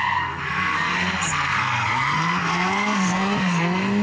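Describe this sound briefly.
Car tyres squealing without a break as cars drift in circles and do burnouts, the engine revving up and down over and over.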